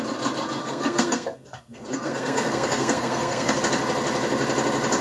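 Electric domestic sewing machine stitching a seam. It stops briefly about one and a half seconds in, then runs on steadily.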